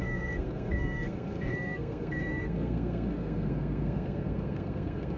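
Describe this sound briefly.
A vehicle engine running steadily.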